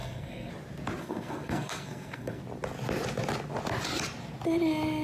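Clear plastic clamshell takeaway container being handled and opened: a scatter of sharp plastic clicks and crackles. Near the end, a short steady tone holds for about a second.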